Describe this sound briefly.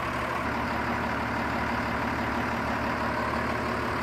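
Cummins diesel engine of an Etnyre K-series chip spreader idling steadily, heard up close in the engine bay, with a steady whine over the engine note.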